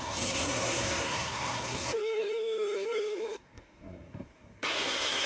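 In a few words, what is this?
table saw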